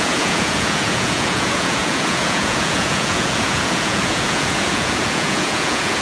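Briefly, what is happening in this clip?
Fast, silt-laden mountain river rushing over rocks in a steady, unbroken roar of white water.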